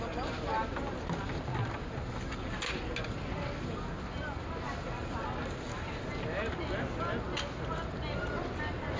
Jackson Heights, Queens, NY, USA - Roosevelt Jackson Heights Station
Roosevelt Jackson Heights Station: exiting the 7 train then walking down Roosevelt Ave. Binaural recording using H4n and soundman binaural microphone.